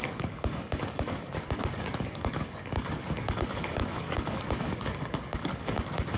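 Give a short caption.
Fireworks display.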